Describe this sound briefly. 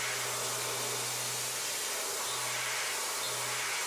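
CNC milling spindle and solid carbide end mill cutting steel: a steady hiss of cutting and chips over a low hum at spindle speed. The hum comes in long stretches.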